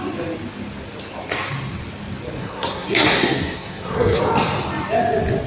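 Badminton racket strings striking a shuttlecock several times, sharp clicks that ring in a large hall, the loudest about two and a half seconds in. A voice talks in the second half.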